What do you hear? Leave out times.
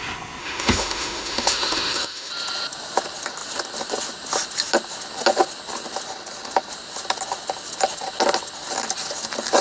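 Knife carving a notch into a wooden buck-saw arm by hand.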